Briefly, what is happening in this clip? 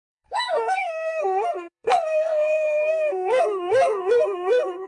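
Several dogs howling together: long wavering howls overlapping with short rising yips, in three stretches with brief breaks between.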